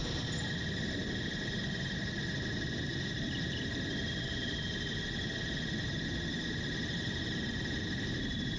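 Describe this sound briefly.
Field-edge ambience.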